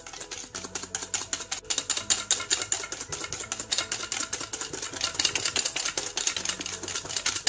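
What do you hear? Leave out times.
A wire whisk beating whipped cream by hand in a bowl.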